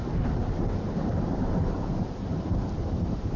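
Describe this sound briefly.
A deep rumble over a steady hiss.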